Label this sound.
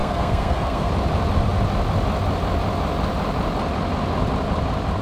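vehicle engine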